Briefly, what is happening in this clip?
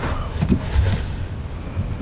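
Scattered light clicks and soft knocks from hands handling the fittings around an RV fresh-water pump.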